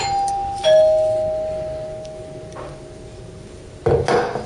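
Doorbell chime giving a two-note ding-dong, the higher note then the lower, each ringing and fading out over a couple of seconds. Near the end come a few sharp knocks.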